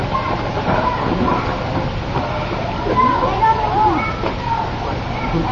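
Indistinct voices talking in the background, with a few short sliding calls a little past the middle.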